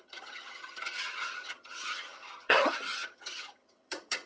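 A utensil stirring and scraping in a metal saucepan of milk heating on the stove. About two-thirds of the way in there is one loud clank, and near the end a few quick, sharp clicks.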